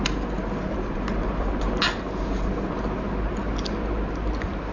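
Small plastic clicks and rustles of a GoPro mount and thumbscrew being pulled from a cardboard box insert and handled, the loudest click about two seconds in, over steady background noise.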